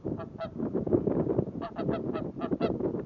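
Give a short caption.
Barnacle geese calling.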